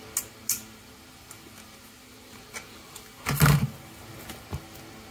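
Small plastic toy parts being picked up and handled on a tabletop. There are two sharp clicks in the first second, then a louder burst of clattering handling noise about three and a half seconds in.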